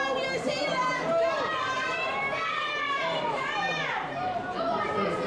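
Several raised voices calling and shouting over one another without a break, none of them clear enough to make out as words.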